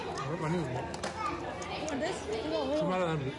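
People talking at close range, with two sharp clicks, one just after the start and one about a second in.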